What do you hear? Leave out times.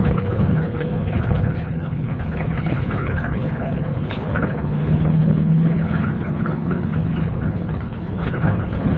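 Steady low drone and rumble of a moving vehicle's engine and road noise, heard from on board.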